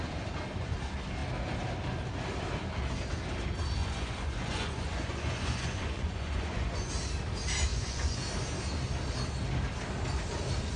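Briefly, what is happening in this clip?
Mixed freight train cars rolling past close by, with a steady rumble and clatter of steel wheels on rail.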